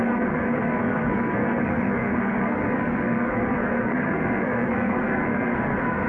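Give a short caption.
A steady hum and hiss with a few faint held tones underneath, unchanging throughout; no distinct sounds of handling stand out.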